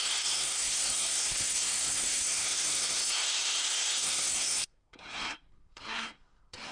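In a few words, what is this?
angle grinder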